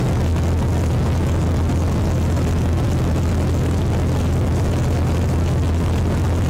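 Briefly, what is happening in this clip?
1981 Great Lakes biplane's piston engine and propeller running steadily in level cruise flight, with heavy wind rush over the wing-mounted microphone. Loud and unchanging.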